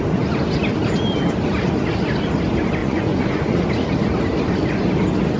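Flock of common starlings chattering from overhead wires: many short, faint chirps and squeaks, with a brief whistle about a second in, over a steady low rumble.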